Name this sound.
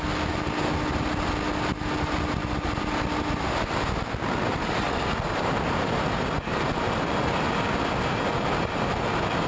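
electric RC plane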